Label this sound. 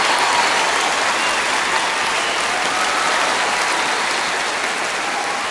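applause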